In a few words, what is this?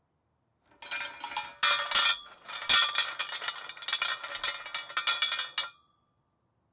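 chain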